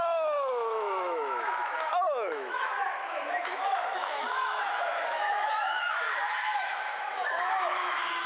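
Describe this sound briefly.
Basketball game in a sports hall: the ball bouncing on the court under a steady mix of players' and spectators' voices calling out.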